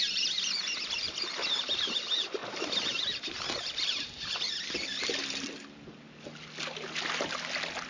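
Water splashing and trickling as a hooked bass is fought to the side of a bass boat, with a steady low hum underneath from the boat's bow-mounted trolling motor.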